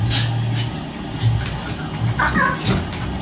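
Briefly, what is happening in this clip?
A small dog and a cat play-fighting on a bed: scuffling and soft thumps.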